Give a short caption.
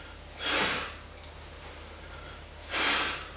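A man breathing out hard with each hanging straight-leg raise on a chin-up bar.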